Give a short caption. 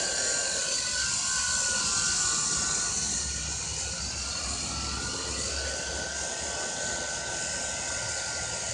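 Homemade quadcopter hovering just above the ground: its four motors and propellers give a steady high whine over a hiss of rushing air, the pitch wavering up and down as the motor speeds keep shifting.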